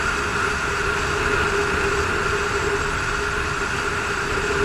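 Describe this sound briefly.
Motorcycle engine running at a steady cruising speed, an even drone with a constant whine, mixed with wind and road rush, heard from a helmet-mounted GoPro.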